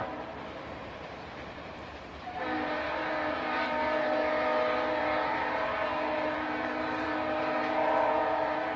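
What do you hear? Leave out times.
Locomotive air horn sounding two long blasts, a short one and a final long one, the pattern blown for a road crossing, over the rumble of the moving train.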